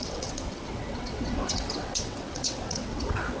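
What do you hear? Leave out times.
Small hard-plastic toy parts, a toy race car and curved track sections, clicking and tapping against each other as they are handled: a string of faint, sharp clicks in irregular clusters.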